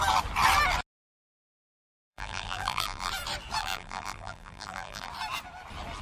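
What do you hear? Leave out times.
A large flock of flamingos honking, many goose-like calls overlapping.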